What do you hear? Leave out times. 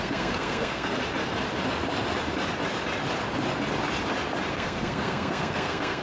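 Freight train of loaded hopper wagons rolling steadily past: a continuous rumble of wheels on rails, thick with rapid clattering clicks.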